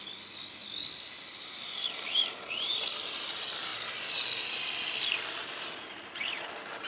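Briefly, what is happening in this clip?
Electric motor and gears of a Tamiya TT-01E drift RC car whining, rising and falling in pitch again and again as the throttle is worked, over a hiss of the tyres sliding on asphalt, with brief lulls where it drops off.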